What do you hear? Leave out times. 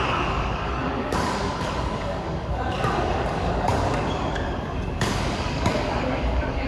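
Badminton rally.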